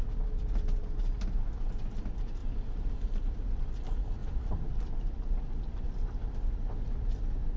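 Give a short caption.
Motorhome creeping along at low speed, heard from inside the cab: a steady low engine and road rumble with a few faint clicks.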